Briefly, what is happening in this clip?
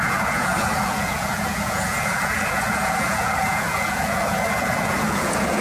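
Jet engines of an Airbus A320-family airliner on final approach.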